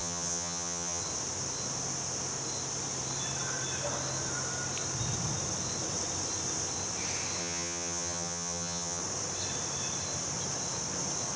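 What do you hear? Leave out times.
Summer insects droning steadily and high, with a faint chirp repeating at an even pace, a few short bird calls, and a low steady hum underneath.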